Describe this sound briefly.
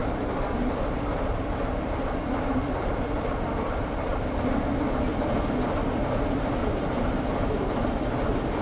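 Diesel locomotive engine running steadily.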